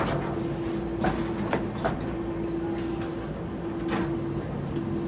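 Industrial laundry folding machine running with a steady hum as linen is fed through its conveyor belts, with several sharp clicks and knocks in the first two seconds and a brief hiss about three seconds in.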